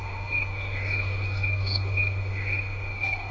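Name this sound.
cricket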